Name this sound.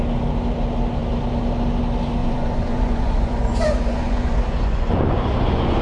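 truck engine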